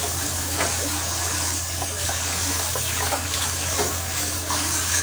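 Tap water running into a sink, a steady hiss with a few faint clinks, that stops about five seconds in.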